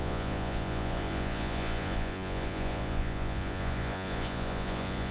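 Steady rumble of a moving vehicle: engine and road noise, heavy in the low end, with no distinct events.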